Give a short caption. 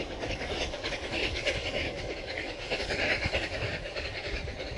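The Flying Scotsman, an LNER A3 steam locomotive, and its train of coaches crossing a viaduct, heard from a distance: a steady rumble and clatter of wheels on rails.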